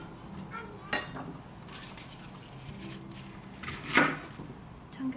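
Chef's knife slicing through bok choy stems and knocking on a wooden cutting board: a few sharp cuts, the loudest about three and a half seconds in, with smaller knocks near the end.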